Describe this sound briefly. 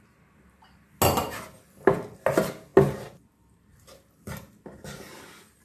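Wooden rice paddle cutting and turning vinegared sushi rice in a wooden sushi tub (hangiri): a run of irregular scraping strokes and knocks of wood on wood.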